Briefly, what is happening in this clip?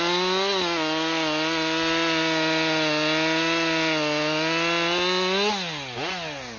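Husqvarna 550 XP Mk2 two-stroke chainsaw cutting through stacked beech logs at high revs, its pitch sagging under load now and then.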